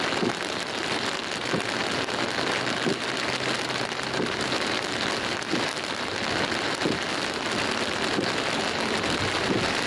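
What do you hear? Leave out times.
Heavy rain pelting the car's windscreen and roof, heard from inside the car. It is a steady, dense hiss with frequent sharper hits from individual drops.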